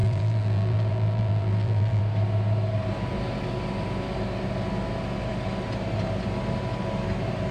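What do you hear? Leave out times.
Challenger tractor's AGCO six-litre diesel engine running steadily under load while pulling a tillage tool, heard from inside the cab.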